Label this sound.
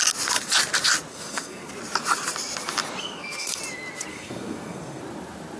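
crackling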